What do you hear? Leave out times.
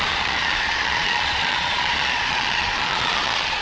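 Amtrak Acela Express high-speed electric trainset passing through a station at speed.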